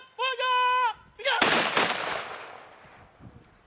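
A shouted drill command, then a ceremonial volley of rifle shots fired into the air about one and a half seconds in. A sharp crack is followed closely by a second, straggling crack, and the sound rings out in a long, fading echo.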